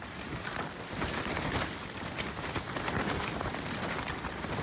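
Helsport Ringstind 2 Pro tent fabric flapping and snapping in strong storm gusts, over a steady low rumble of wind. The loudest snap comes about three seconds in.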